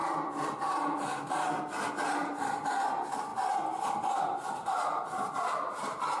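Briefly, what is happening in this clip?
An old family handsaw cutting through a board clamped in a wooden bench vise with quick, even push-and-pull strokes.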